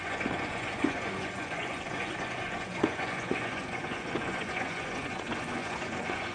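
Steady hiss with a few faint, short crunches and clicks as crispy fried chicken is torn apart and eaten.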